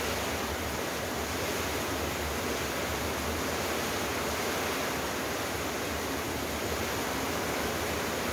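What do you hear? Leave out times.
Heavy downpour: rain falling in a steady, unbroken hiss, with water pouring off a roof edge and splashing onto glazed earthenware jars and brick paving below.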